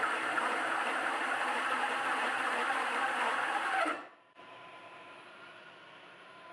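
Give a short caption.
Carbide-toothed hole saw in a milling machine's drill chuck, cutting through a cast grinder guard. The spindle motor runs with a steady hum.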